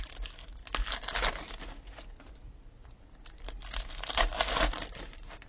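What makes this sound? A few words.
card pack wrapper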